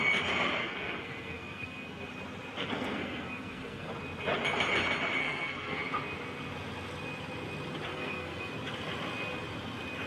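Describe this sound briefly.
Tata TL340 wheel loader's diesel engine running under load as the machine drives and pushes gravel with its bucket, rising in about six louder surges.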